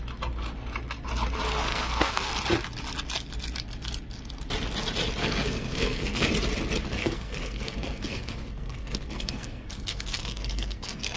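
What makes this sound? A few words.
plastic bag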